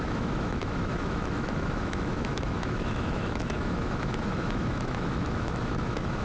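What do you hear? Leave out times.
Royal Enfield Interceptor 650's parallel-twin engine at full throttle.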